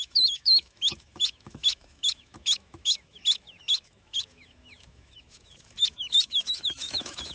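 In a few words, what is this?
duckling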